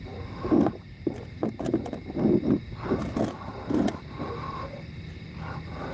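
Irregular scrapes and knocks as concrete bricks and a firework cake are shifted and set in place on hard ground, thickest in the first four seconds and fewer after that.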